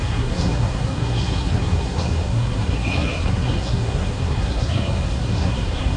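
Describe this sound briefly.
Birds chirping over a low, steady outdoor rumble.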